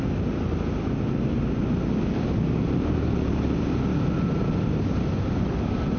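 Triumph Scrambler 1200 XE's 1200 cc parallel-twin engine running at a steady pace while riding, heard from on the bike, with a faint steady whine above it.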